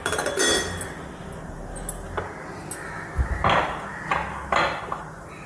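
Light clinks and knocks of a steel spoon and a ghee jar being handled on a kitchen counter, its lid taken off: a handful of scattered taps, the loudest about half a second in with a short metallic ring.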